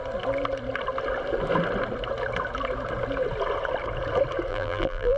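Muffled underwater sound picked up by a snorkeler's camera: a steady hum with scattered small clicks and wavering, voice-like glides in pitch.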